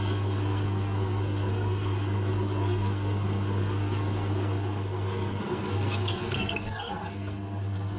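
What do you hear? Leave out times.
Pedestal drill press running steadily, a new twist drill bit cutting a hole through solid 20 mm steel bar stock, with a steady motor hum.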